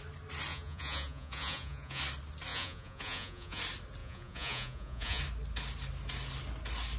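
Long-handled yard broom sweeping over gravel and dry leaves, a steady run of scratchy swishes at about two strokes a second.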